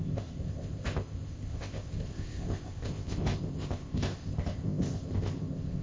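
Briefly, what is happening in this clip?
Indian Railways passenger coaches rolling past on the adjacent track: a steady low rumble with irregular metallic clacks as the wheels cross rail joints and points.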